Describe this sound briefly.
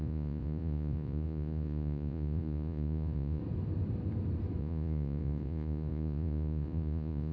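Steady cabin noise inside an Airbus A320 airliner descending on approach to land: a loud, even, low roar of engines and airflow with a faint steady hum running through it.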